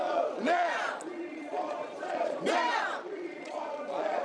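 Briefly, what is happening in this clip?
Crowd of protest marchers chanting slogans in unison.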